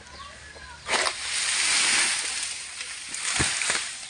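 A frond cut from a tall oil palm with a long-pole sickle comes down: about a second in, a sudden rustling crash through the fronds that lasts a couple of seconds, then one heavy thud as it hits the ground.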